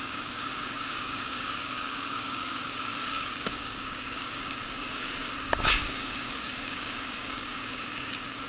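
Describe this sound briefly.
Steady hiss of flowing mountain-river water around a drifting inflatable boat, broken by a few sharp clicks and knocks.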